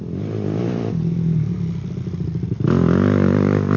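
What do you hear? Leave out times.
Motorcycle engine running.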